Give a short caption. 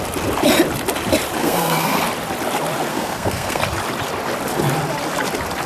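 Wooden oars of a small rowing boat dipping and splashing in the river water, with a steady wash of water noise.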